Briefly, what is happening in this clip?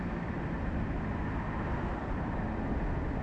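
Car pulling away from a stop and accelerating.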